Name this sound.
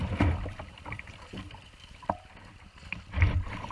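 kayak paddling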